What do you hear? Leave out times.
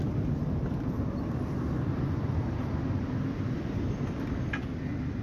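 Steady low rumble of outdoor street background noise.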